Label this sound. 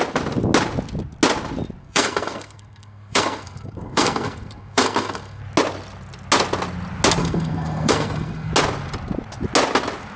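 hammer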